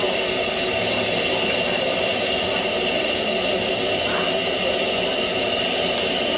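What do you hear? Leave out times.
Steady whirring hum of a commercial kitchen fan running at a constant speed, with a high whine held on top.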